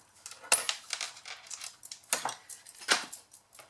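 Ribbon being pulled out and handled on a desk: a few short clicks and rustles, the sharpest just under a second in.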